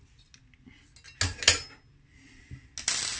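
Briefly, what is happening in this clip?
Small hard plastic and metal 3D-printer parts clicking and knocking as they are handled: a few separate sharp clicks.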